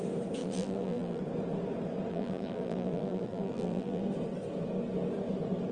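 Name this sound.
forge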